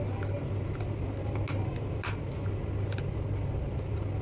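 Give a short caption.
Close-miked biting and crunching of crisp black chips.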